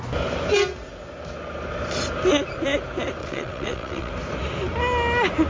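A short, steady vehicle horn toot lasting about half a second, about five seconds in, over outdoor traffic background.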